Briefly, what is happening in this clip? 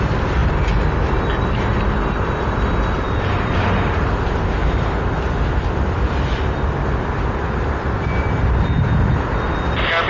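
Freight cars rolling slowly past: a steady low rumble of wheels on the rails.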